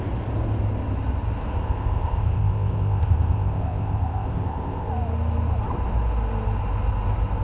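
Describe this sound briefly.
Car engine and exhaust heard from a camera on the hood, with wind rush over the microphone as the car comes off the autocross course.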